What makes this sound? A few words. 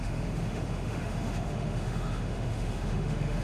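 tractor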